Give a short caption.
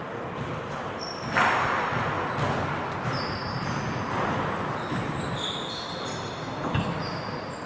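Echoing sports-hall ambience: balls striking and bouncing on the courts.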